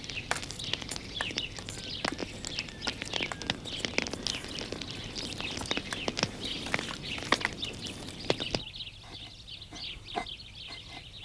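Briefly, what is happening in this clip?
Birds chirping over an outdoor background, with many small knocks and clicks.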